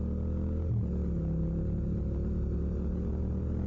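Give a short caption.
Yamaha MT-07's parallel-twin engine heard from the rider's seat.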